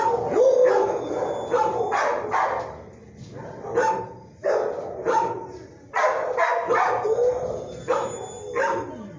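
Shelter dogs barking in a kennel block: many barks in quick succession, coming in volleys with short pauses and thinning out near the end.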